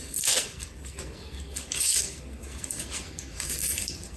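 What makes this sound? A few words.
onion peeling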